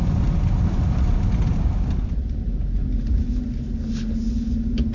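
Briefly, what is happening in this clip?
Pickup truck cab noise on the move.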